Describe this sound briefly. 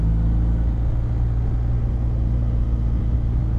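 Motorcycle engine running at a steady cruise, heard from the rider's seat with wind noise on the microphone. The engine note steps to a new pitch a few times.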